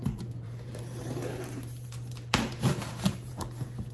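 Kitchen knife slitting the packing tape along the seam of a cardboard box: a faint scraping, then a quick run of sharp scratches and taps of the blade on the cardboard about two and a half seconds in.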